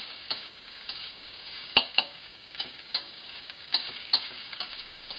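Metal spatula clacking and scraping against a wok as fried rice is stirred and tossed, with a faint sizzle underneath. The sharp clicks come at an irregular pace of about two a second, the loudest about two seconds in.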